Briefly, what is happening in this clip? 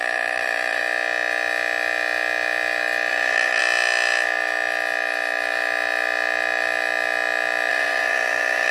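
Vintage Emhart Kwikset 357 photoelectric smoke detector sounding its alarm under test: its Faraday mechanical vibratory horn gives one loud, steady, buzzy blare, set off with the side test lever.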